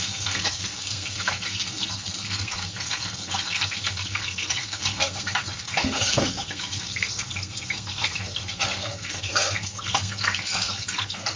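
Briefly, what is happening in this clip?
Pork cheek sizzling in a hot frying pan: a steady frying hiss that starts suddenly as the meat goes in.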